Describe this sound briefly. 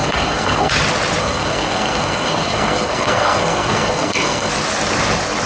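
Chilli chicken curry sizzling in a metal kadai while a wooden spoon stirs it, the spoon knocking sharply against the pan several times.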